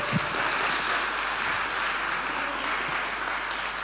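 Audience applauding steadily after a talk ends.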